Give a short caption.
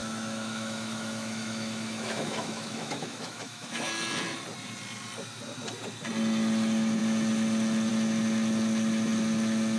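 Small CNC milling machine cutting an aluminium block with an end mill: a steady motor whine, with the sound of the cut.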